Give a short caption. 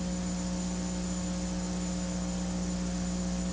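Steady electrical mains hum: an even low buzz with several overtones over faint hiss, unchanging throughout.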